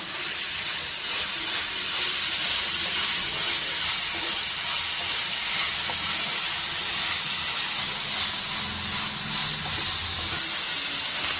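Mutton liver pieces frying in oil in a nonstick pan, a steady sizzle, while a wooden spatula stirs them.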